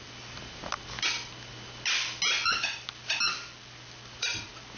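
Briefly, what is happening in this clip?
Puppy chewing and gnawing a plush toy bear in its wire crate.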